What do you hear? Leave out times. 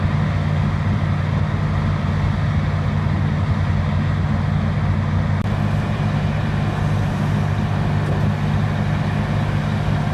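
Heavy diesel engine of a Liebherr 964 crawler excavator running steadily under load as the machine tracks onto a lowbed trailer.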